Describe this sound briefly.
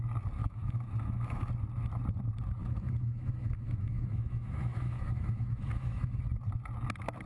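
Cyclocross bike ridden fast over rough dirt and sand: a steady rumble of wind on the microphone and tyres on the ground, with many small knocks and rattles from the bike's jolts.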